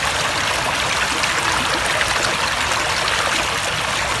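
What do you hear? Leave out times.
Running water, a steady trickling rush with small splashing ticks scattered through it.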